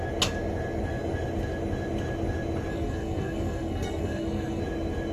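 Locomotive running slowly near a coach during coupling: a steady low rumble with a steady hum and a faint high pulsing tone. A brief sharp click about half a second in.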